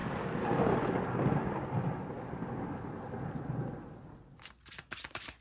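A rumbling, rain-like wash of noise that fades away over about five seconds. Near the end comes a quick run of sharp clicks from tarot cards being shuffled.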